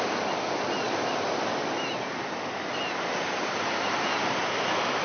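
Sea surf and wind: a steady, even rushing wash of waves.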